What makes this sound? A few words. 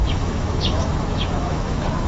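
bird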